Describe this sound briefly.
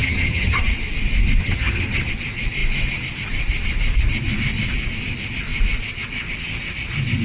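A steady, high-pitched chorus of insects chirring with a fast, even pulse.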